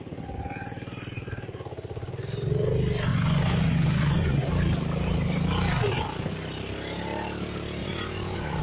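Motorcycle engine running as the bike rides through floodwater, with water splashing around the wheels. Engine and splashing grow louder about two and a half seconds in.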